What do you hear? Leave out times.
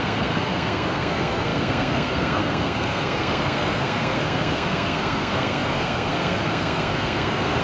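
Steady rushing of the water of Niagara's Horseshoe Falls, a dense unbroken noise with no single events.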